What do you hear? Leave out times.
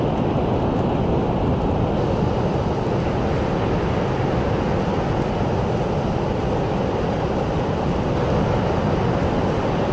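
Ocean surf breaking in a steady, even roar, with no separate wave swells standing out.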